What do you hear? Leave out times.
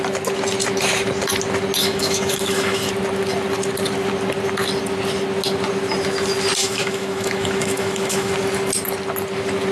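Metal fork and spoon clinking and scraping on a plate of noodles: about nine sharp clicks spread through, over a steady low hum.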